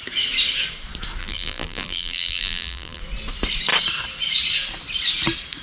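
Birds chirping, with short high calls repeating throughout, and a few faint sharp clicks among them.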